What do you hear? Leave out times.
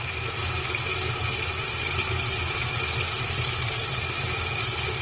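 Top-loading washing machine heard from inside its tub: a steady mechanical hum with a few constant tones, growing slightly louder, while the drum and agitator stay still.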